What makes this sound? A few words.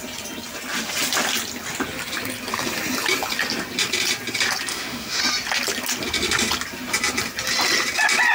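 rooster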